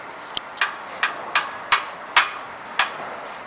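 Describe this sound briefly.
Sharp metal knocks and clanks from the steel frame and mold boxes of a chalk-making machine being fitted together by hand.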